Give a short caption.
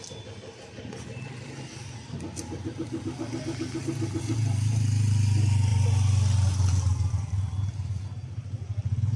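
Road traffic going by.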